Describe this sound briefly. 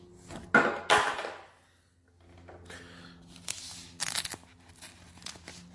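Handling noise from a fabric tool pouch being moved and opened, with three short rasping sounds spread through.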